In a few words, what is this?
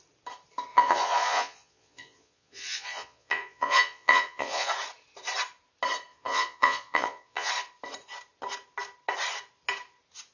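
wooden spoon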